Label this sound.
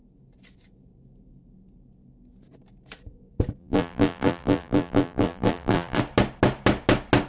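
hammer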